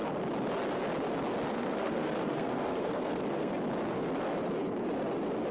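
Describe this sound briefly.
Loud, steady wind rush on the microphone from riding at speed, mixed with the vehicle's engine and road noise.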